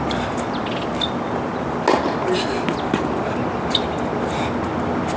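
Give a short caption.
Tennis racket striking the ball on serve after serve.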